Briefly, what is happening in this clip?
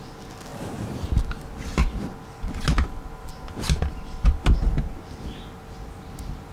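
Metal nightlatch case being handled and fitted down over its brass cylinder on a workbench.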